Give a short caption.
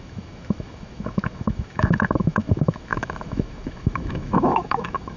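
Underwater sound through a camera housing.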